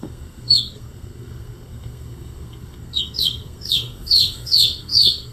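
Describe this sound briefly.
A chicken chick peeping in distress while held in a king snake's constricting coils: one high peep.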